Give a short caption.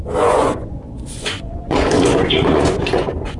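Pencil strokes along a plastic set square and the set square sliding over drawing paper: several short scraping rubs.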